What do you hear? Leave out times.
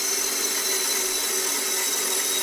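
DB-100 diamond band saw running, its diamond blade grinding steadily through the shoulder of a glass bottle under light feed pressure.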